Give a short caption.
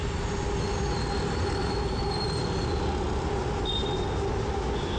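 City road traffic: the steady rumble of auto-rickshaws, motorbikes and cars.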